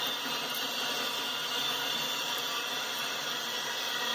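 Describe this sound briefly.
Double-stack intermodal well cars rolling past on the rails: a steady rumble and hiss of steel wheels on track.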